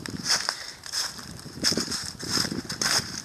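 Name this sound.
footsteps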